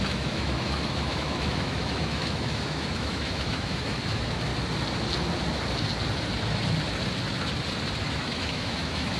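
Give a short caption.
Fountain water jets falling and splashing into a pool: a steady, rain-like hiss of water.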